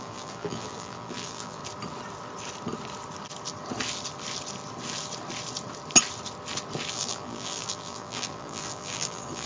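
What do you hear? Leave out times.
Gloved hands squishing and turning a raw beef mince, vermicelli and vegetable filling in a glass bowl: faint, irregular squelching and rustling.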